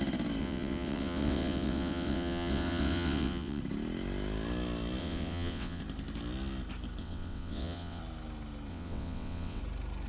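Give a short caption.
A Yamaha RX100's two-stroke single-cylinder engine running and being revved over and over, its pitch rising and falling.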